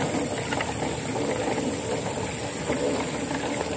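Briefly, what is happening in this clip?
RC rock crawler with a Hobbywing QuicRun Fusion Pro brushless motor, running at a slow crawl: a faint motor and gear drivetrain sound with tyres scrabbling on rock and small clicks.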